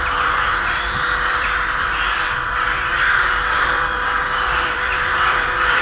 Utena, Lithuania, crows colony
Recorded with ambisonic (ambeo) microphones, so the best listening results will be with headphones.
Utenos rajono savivaldybė, Utenos apskritis, Lietuva, 24 March